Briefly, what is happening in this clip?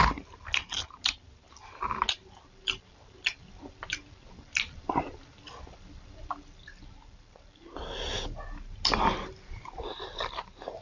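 Close-up chewing and crunching of a lettuce-leaf wrap of crepe and fresh herbs: a steady run of irregular crisp crunches and mouth clicks.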